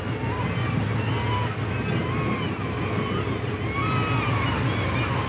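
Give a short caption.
Steady low drone of the MV Inside Passage's engine, with wind and water rushing past the boat.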